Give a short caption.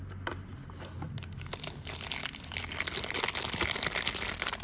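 Small cardboard toy-car box being opened, with a few sharp snaps and clicks.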